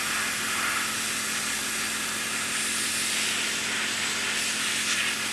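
Airbrush spraying weathering paint: a steady hiss of air.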